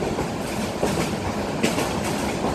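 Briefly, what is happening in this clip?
Train running along the track, its wheels clattering over the rail joints in a steady clickety-clack, heard from on board.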